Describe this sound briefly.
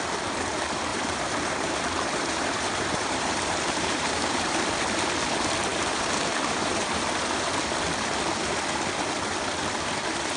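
Small rocky waterfall: water pouring over rocks and splashing into a stream pool with a steady rushing hiss.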